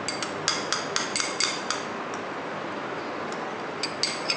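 Spoon tapping and scraping against a glass mixing bowl as mayonnaise is knocked off it into a chicken marinade: a quick run of bright clinking taps in the first two seconds, then a few more near the end.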